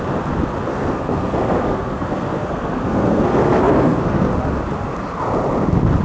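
Surf breaking and washing up a sandy beach: a steady rushing that swells as a wave comes in about four seconds in, with a low rumble of wind on the microphone.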